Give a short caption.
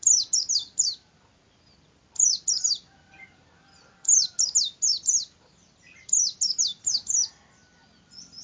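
White-eye (pleci) singing.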